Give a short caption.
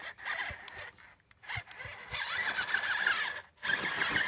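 Electric motor and gearbox of an ECX Barrage Gen 2 RC rock crawler whining under throttle.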